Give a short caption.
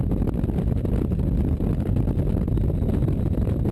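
Touring motorcycle cruising steadily at highway speed: a loud, unbroken low rumble of engine and wind noise on the microphone.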